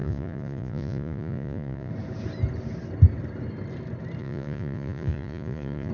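Boat motor idling steadily, with one sharp knock a little past three seconds in and a couple of fainter knocks.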